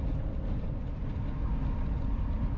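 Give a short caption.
Steady road and engine noise inside a vehicle cruising at highway speed, with a faint steady whine over the low rumble.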